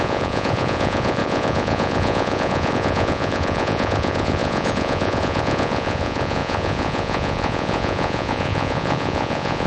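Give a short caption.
Brother 700E domestic embroidery machine running steadily, its needle stitching at a fast, even rate.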